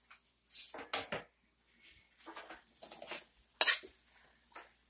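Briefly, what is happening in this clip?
Large metal spoon clinking and scraping against a metal wok while stirring ground beef and chopped onions.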